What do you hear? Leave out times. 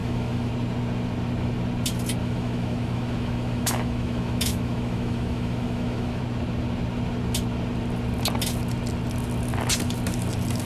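Microwave oven being set and started: a few clicks and short keypad beeps.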